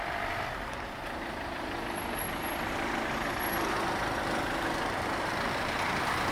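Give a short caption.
Road traffic on a city street: cars and other motor vehicles driving past one after another, each swelling and fading.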